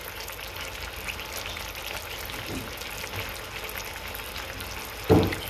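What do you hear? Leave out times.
Peeled yabby meat simmering in an oily sauce in a frying pan.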